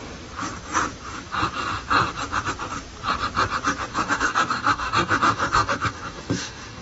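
Pen nib scratching on sketchbook paper in quick short strokes while inking small flower line art. It is faint, sparse at first, then a dense run of rapid strokes in the middle that tapers off near the end.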